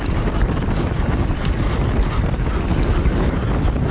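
Wind rushing over a cyclist's action-camera microphone while riding a mountain bike across grass: a steady, rumbling noise with a few faint ticks through it.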